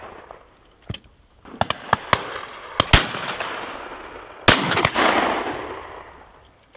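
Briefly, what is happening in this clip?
12-bore over-and-under shotguns firing at driven game birds in a rapid string of shots. Several loud close reports stand out among many fainter shots from other guns down the line, and each report rolls away in an echo.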